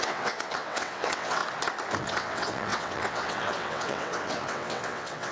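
A small crowd applauding, many hands clapping irregularly, thinning out near the end.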